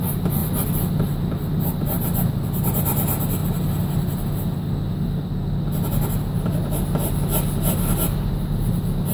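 Graphite pencil sketching on paper: quick scratchy strokes in runs, with a short pause about halfway, over a steady low hum.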